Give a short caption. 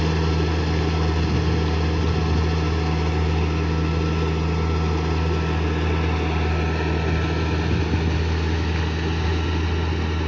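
Diesel engine of a cage-wheeled Yanmar tractor running steadily as it works a flooded rice paddy.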